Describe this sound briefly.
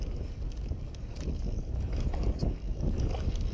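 Yeti SB6 mountain bike riding down a dirt trail: tyres rumbling over the dirt and wind buffeting the camera microphone, with sharp clicks and rattles from the bike over bumps.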